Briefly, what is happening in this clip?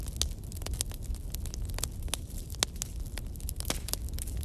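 Log fire crackling: dense, irregular sharp pops and snaps over a low steady rumble.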